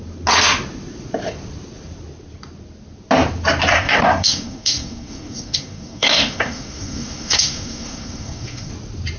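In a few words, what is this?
metal parts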